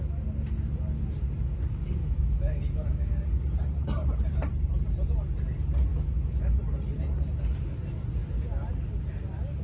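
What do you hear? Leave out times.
Steady low rumble inside the passenger coach of a moving Vande Bharat electric train, with indistinct passenger voices in the background.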